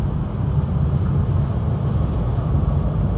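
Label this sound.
ambient rumble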